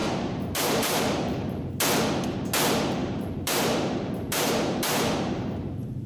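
AR-15-style carbine fired in single shots, about nine at irregular intervals of half a second to a second and a half, each shot echoing and dying away slowly in an indoor shooting range.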